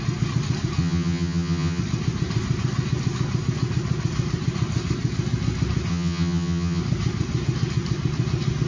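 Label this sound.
engine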